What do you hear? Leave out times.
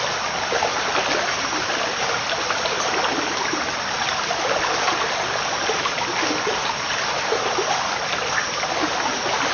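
Shallow forest stream flowing, a steady, even trickle and babble of running water, with a thin, steady high tone faintly above it.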